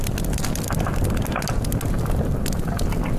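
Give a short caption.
Charcoal fire crackling, with irregular sharp pops over a steady low rush.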